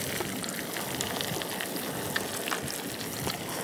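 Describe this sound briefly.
Hot oil sizzling steadily with scattered small crackles as battered fish fries in a pan on a portable gas stove.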